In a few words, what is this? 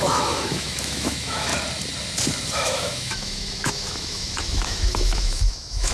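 digging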